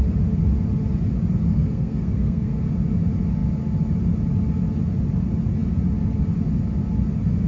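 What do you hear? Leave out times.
Cabin noise of an Airbus A350-900 taxiing: a steady low rumble from its Rolls-Royce Trent XWB engines at taxi power and the rolling gear, with a faint steady hum.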